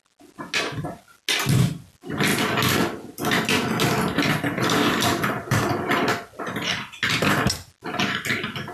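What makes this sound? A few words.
plastic construction toy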